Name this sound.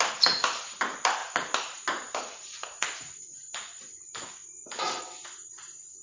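table tennis ball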